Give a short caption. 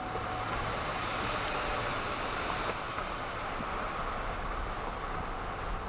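Steady engine and road noise of a car being driven, heard from inside the car.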